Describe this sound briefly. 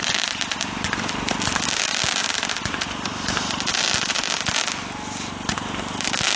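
Fireworks going off, spark-trailed shots rising and crackling, a dense stream of pops over a hiss.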